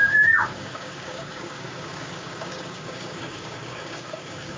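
A white-rumped shama gives one short whistled note at the very start, rising and then dropping sharply, over a steady background hiss.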